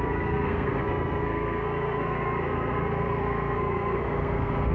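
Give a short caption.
Engine of a moving road vehicle running at a steady speed: an even hum over road and wind noise.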